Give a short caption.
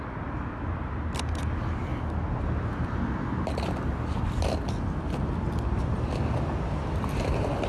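Skateboard wheels rolling over rough asphalt with a steady low rumble.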